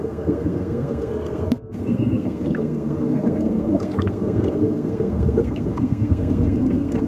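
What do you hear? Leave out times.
Underwater ambience: a steady low rush of water with scattered sharp clicks.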